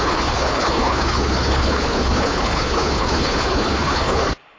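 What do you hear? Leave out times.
Steady rushing of river water.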